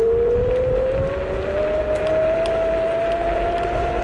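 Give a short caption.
Motor scooter engine accelerating.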